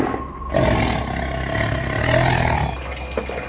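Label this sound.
tiger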